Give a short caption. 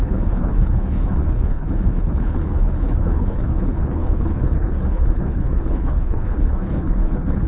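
Steady road noise inside a car cruising on a freeway: a low hum from the engine and from tyres on wet pavement.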